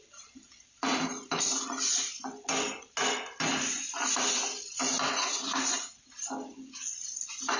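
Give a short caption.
Metal ladle scraping and knocking against a stainless steel frying pan while stirring penne in a thick cheese sauce, in irregular clanks and scrapes with the pan ringing briefly after the knocks.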